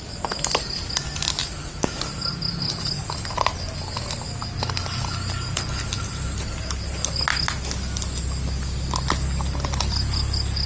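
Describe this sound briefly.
A dog gnawing on a bone, giving irregular sharp cracks and clicks as its teeth work the bone. Insects chirp steadily behind it.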